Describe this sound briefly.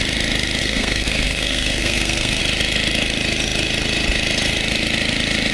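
Small go-kart engine, about 5–6 hp, running steadily while the kart is driven.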